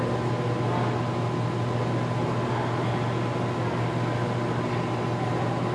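Auto repair shop ambience: a steady low hum of running machinery with faint, constant higher tones over it.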